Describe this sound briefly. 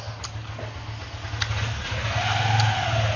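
A motor vehicle's engine running, with a low steady rumble and a whine that rises and falls several times.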